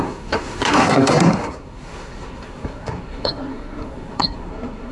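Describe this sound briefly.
Sheets of printer paper rustling and flapping in quick, short strokes as a stack is gathered from an office copier and leafed through.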